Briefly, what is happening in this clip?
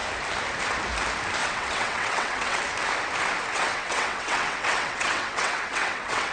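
Concert-hall audience applauding.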